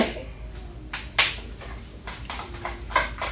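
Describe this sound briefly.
Scattered clicks and light knocks of plastic hair-colour tubes, a tint brush and a mixing bowl being handled on a metal trolley tray while colour is mixed.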